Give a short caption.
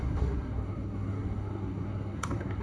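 Steady low hum with a few faint clicks and ticks, starting as buttons are pressed on a Nice Robus sliding-gate motor's control unit to start its BlueBUS device search.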